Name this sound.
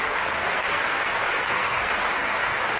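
applause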